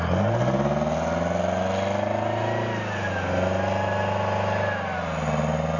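M109A6 Paladin self-propelled howitzer's Detroit Diesel V8 engine revving as the tracked vehicle turns in place: the pitch climbs, drops about three seconds in, climbs again and drops near the end.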